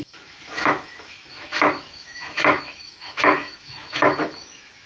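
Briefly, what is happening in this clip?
Raw papaya being cut and the pieces dropped into a clay pot of water.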